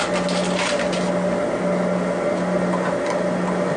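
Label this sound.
machine hum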